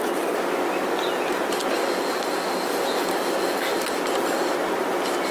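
Steady background hiss with a few soft clicks scattered through it, a couple of faint short bird chirps, and a thin, steady high tone that holds through the second half.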